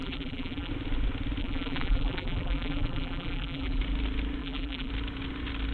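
Single-cylinder dual-sport motorcycle engine running at low speed, its pitch rising slowly, with two sharp knocks about one and a half seconds in.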